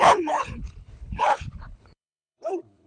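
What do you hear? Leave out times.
Angry dogs barking and snarling.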